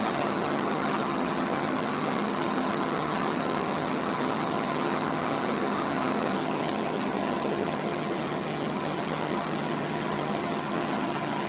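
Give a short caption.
Fire engine's diesel engine idling in the enclosed firehouse bay: a steady drone with a thin high whine.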